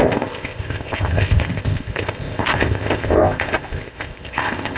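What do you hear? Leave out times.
Hooves of Nelore cattle stepping and shuffling on stony corral dirt: irregular knocks and clatter.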